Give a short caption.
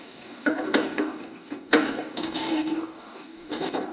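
Handling noise from the wooden case of an IBM master time clock: three bouts of clicks and rattling, each trailing into a brief ringing tone.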